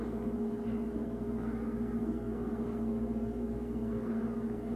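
A steady low electrical hum with two held tones, with faint soft rustles of fingers handling a small rubber model-car tire.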